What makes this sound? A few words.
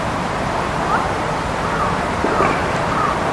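crow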